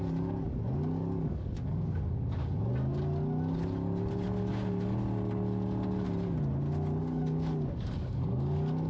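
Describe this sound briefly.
Formula Offroad buggy's engine heard from inside the cockpit, revving up and dropping back over and over in short surges.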